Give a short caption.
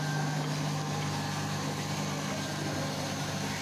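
Mild-steel tube mill running: a steady machine hum from its drive and forming rolls.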